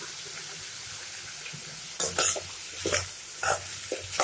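Steel spoon stirring and scraping cauliflower around a metal pan: a steady faint sizzle of frying, then about five sharp scrapes in the second half.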